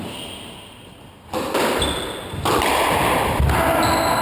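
Squash rally starting about one and a half seconds in: the ball cracking off rackets and walls, with short squeaks of shoes on the wooden floor between hits.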